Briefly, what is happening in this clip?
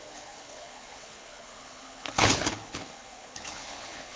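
Potato fries deep-frying in hot oil.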